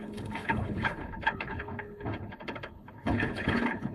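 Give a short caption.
Rottne F13-C forwarder's loader crane working: rapid rattling, clicking and knocking from the boom tip, grapple and rotator in three spells, over the steady hum of the machine's hydraulics and engine.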